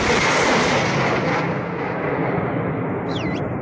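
A truck-mounted multiple rocket launcher (BM-21 Grad type) firing a salvo: a loud continuous rushing roar of rockets leaving the tubes in quick succession. About one and a half seconds in the roar loses its sharp top end and carries on duller and gradually weaker as the salvo ends.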